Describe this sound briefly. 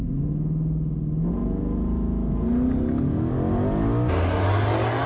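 Twin-turbocharged 2019 Ford Mustang GT's 5.0 V8 at full throttle in a drag-strip burnout, rear tyres spinning. In between, the engine idles with a low rumble inside the cabin.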